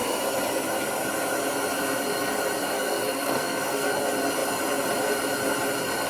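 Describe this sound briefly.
Steady hiss of freezing rain and ice falling on the blind and the ice-coated woods.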